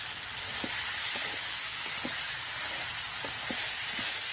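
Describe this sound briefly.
Vegetables sizzling as they fry in hot oil in a black iron karahi.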